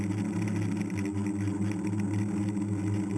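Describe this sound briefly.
DJI Flame Wheel F550 hexacopter's six brushless motors and propellers running with a loud, steady hum in flight, picked up close by the camera on the craft.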